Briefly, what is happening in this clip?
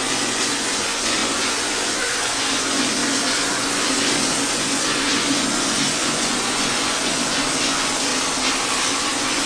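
Steady hiss of compressed air through a drywall texture hopper gun spraying texture onto a ceiling, with a steady low hum beneath it.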